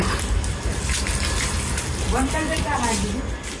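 Water from a garden hose running and splashing on a wet tiled roof floor, a steady wash of noise with a few small knocks.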